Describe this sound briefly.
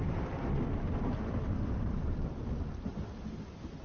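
Heavy rain falling steadily, with thunder.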